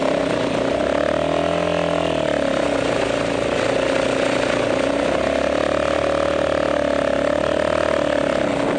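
Yamaha Raptor 350 quad's single-cylinder four-stroke engine running under the rider while riding a muddy trail. The engine note swings briefly about one to two seconds in, then holds fairly steady.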